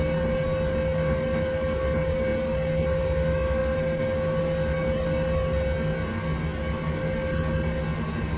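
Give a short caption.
A desktop computer running: a steady whirring hum from its fans and drives, with a constant whine held throughout.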